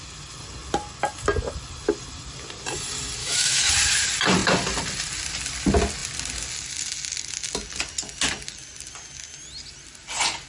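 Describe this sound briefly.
Shredded-potato cake sizzling in a frying pan.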